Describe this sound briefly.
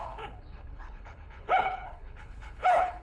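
Samoyed dog giving three short barks, each a loud woof with a falling pitch.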